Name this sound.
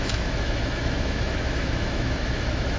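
car interior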